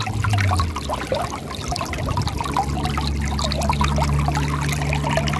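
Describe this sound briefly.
Shallow, clear stream trickling and babbling over pebbles and rocks.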